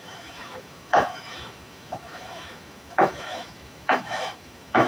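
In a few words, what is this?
scraping tool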